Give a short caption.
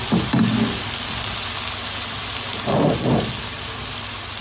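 Chopped onions sizzling in hot oil in a nonstick frying pan, a steady hiss.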